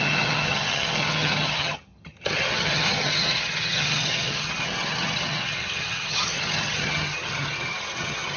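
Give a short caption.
Power saw cutting a length of PVC sewer pipe to size.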